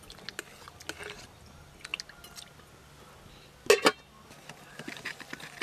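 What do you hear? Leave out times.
Cooking noises at a wood-fired clay stove: scattered clicks and scrapes of a ladle among potatoes in a water-filled metal wok.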